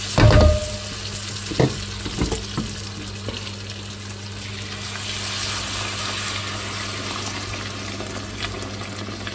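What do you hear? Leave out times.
Water running from a kitchen tap in two spells, with a loud knock and a couple of lighter clicks between them, over a steady low hum.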